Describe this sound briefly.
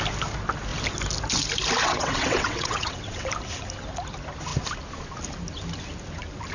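Canoe paddle strokes in calm water.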